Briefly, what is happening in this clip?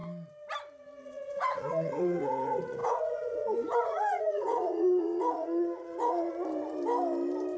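Two dogs howling along with a civil defense siren test, their wavering howls broken by sharp barks and yips. Underneath, the siren holds a steady tone that slowly rises and falls.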